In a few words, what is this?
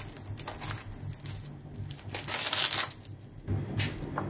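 plastic packaging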